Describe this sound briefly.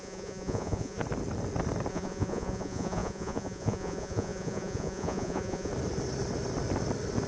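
Wind rushing over the microphone.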